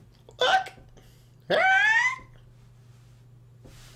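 A high-pitched voice in two short outbursts, the second longer and falling in pitch: an anime character's dialogue in Japanese.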